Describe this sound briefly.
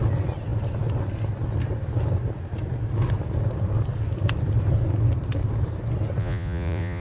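Wood campfire crackling.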